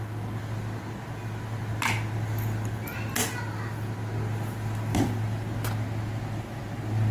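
Four sharp metallic clicks from a .22 Magnum revolver being handled with its cylinder swung out, the loudest about three and a half seconds in.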